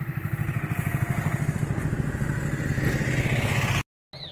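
A vehicle engine running steadily with a fast, low pulsing beat, growing louder over the first two seconds, then cut off abruptly about four seconds in.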